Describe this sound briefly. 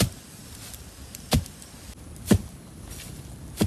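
Machete chopping thin wooden sticks.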